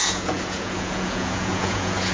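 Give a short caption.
Stovetop pressure cooker venting.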